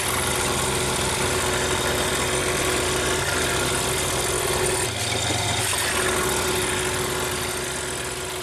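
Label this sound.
scroll saw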